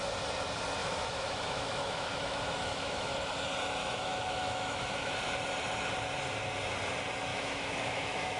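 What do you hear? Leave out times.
Gleaner S96 combine harvesting soybeans: engine and threshing machinery running steadily under load. A low rumble carries a steady high whine.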